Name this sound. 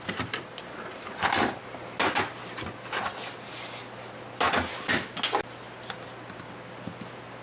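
laptop parts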